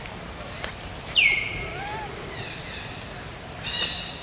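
Birds calling over a steady outdoor background hiss: a series of short whistled notes that sweep upward, and one louder call about one and a half seconds in that drops in pitch and then holds.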